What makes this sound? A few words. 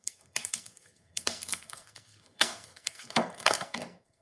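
card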